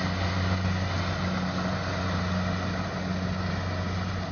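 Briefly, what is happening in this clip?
Kubota rice combine harvester's diesel engine running steadily as it cuts and threshes rice.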